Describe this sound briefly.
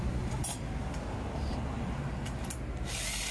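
Corded electric hand drill boring through flat steel bar.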